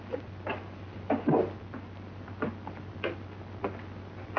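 Footsteps on a hard floor, one step about every 0.6 seconds, the loudest about one and a half seconds in, over the steady low hum of an old film soundtrack.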